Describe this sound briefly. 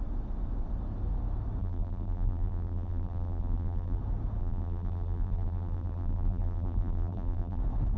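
Strong sandstorm wind buffeting the microphone.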